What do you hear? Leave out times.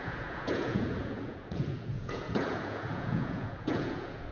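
Squash rally.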